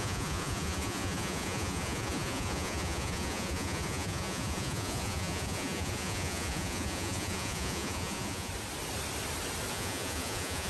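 Steady rush of falling water from the creek and falls along the Dingmans Falls trail, an even hiss that eases slightly about nine seconds in.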